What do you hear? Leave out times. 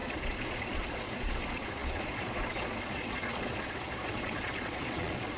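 Noodles boiling in water in a large stainless-steel pot as they are stirred apart, giving a steady bubbling hiss.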